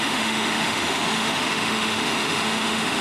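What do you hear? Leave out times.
New Holland TM135 tractor's diesel engine running steadily under load while it pulls and drives a power harrow and seed drill across tilled ground.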